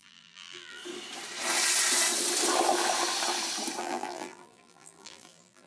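Crane toilet flushing. A rush of water builds to a loud surge lasting about three seconds, then falls away to a quieter refill hiss, with a steady low tone underneath.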